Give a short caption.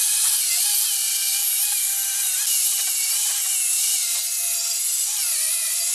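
Angle grinder fitted with a wire wheel, scouring old grease and crud off the gear and handwheel of an antique post drill. It gives a high steady whine that turns into a louder, rougher scrubbing when pressed against the metal.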